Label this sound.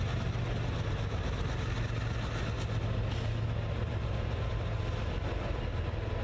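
freight train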